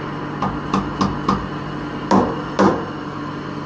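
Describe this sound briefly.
Sharp metal knocks and clinks at a CNC mill's vises holding a steel plate: several light knocks.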